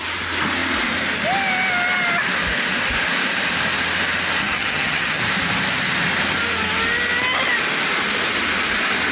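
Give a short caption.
Water from a lawn sprinkler spraying into an upturned plastic bucket held over it.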